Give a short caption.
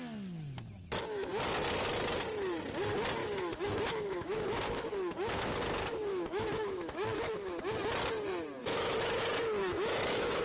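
Several motorcycles revved hard in turn while standing still, with quick throttle blips that rise and fall and spells of revs held high.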